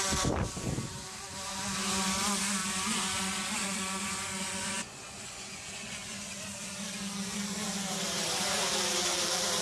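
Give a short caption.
DJI Inspire quadcopter's four rotors buzzing in flight, a whine whose pitch wavers up and down as the drone manoeuvres.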